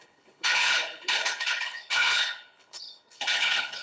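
Metal rod-holder bar and its bolt hardware clanking as they are handled and set on a plastic cooler lid: four loud clanks, each with a brief metallic ring.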